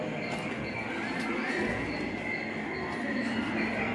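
Crowd of visitors chattering in a large indoor hall, the voices blurred together and echoing, with a faint high chirp repeating about three times a second.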